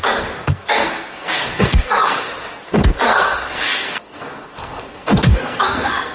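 Punches landing in a sparring bout: a string of about six sharp thuds, the heaviest about two, three and five and a half seconds in, with hissy noise between the blows.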